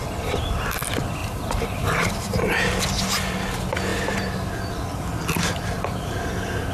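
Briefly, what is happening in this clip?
Large bushcraft knife chopping and splitting wood on a tree stump: sharp wooden knocks at irregular intervals.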